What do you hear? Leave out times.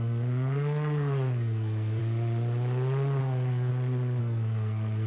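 Kawasaki SX-R 1500 stand-up jet ski's four-stroke four-cylinder engine running hard under way, its note rising and falling several times as the throttle is worked.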